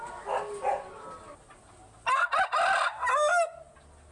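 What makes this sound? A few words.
rooster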